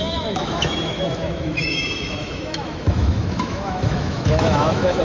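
A badminton rally on an indoor court: shoes squeak briefly on the court floor in the first half, then racket hits on the shuttlecock and footfalls thud in the second half, all echoing in a large hall.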